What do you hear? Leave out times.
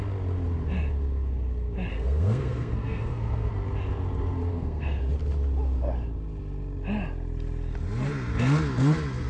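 Ski-Doo Summit 850 mountain snowmobile's two-stroke engine revved in repeated throttle bursts while pushing through deep powder, its pitch climbing quickly and falling away again.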